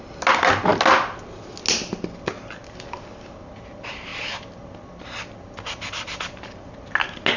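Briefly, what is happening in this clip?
Drawing materials scribbling and rubbing on sketchbook paper: irregular short scratchy strokes.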